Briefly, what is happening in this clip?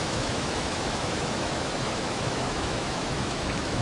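Steady outdoor noise: an even rushing hiss that doesn't change, with no distinct events.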